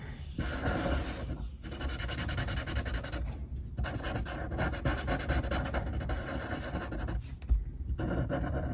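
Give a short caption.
Black felt-tip marker scribbling quickly back and forth on paper to fill in solid spots, faint and scratchy, with a few short breaks where the marker lifts off.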